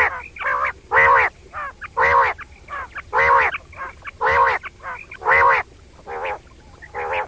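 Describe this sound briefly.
Quail calling over and over with its nasal 'wong wong' call.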